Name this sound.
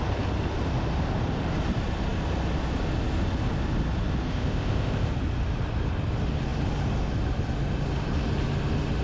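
motorcycle engine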